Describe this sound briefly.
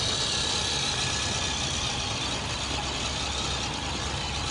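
Traxxas TRX-4 Sport RC crawler driving through long grass: a steady whine from the electric motor and geartrain over the rustle of its tyres in the grass.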